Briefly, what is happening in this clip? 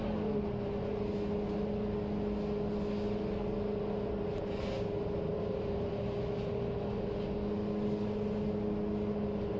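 Scania K230UB bus's five-cylinder diesel engine running steadily, heard from inside the passenger cabin as the bus drives along.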